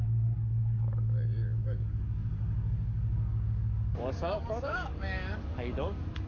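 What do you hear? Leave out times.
A car's engine running at low speed, heard inside the cabin as a steady deep drone.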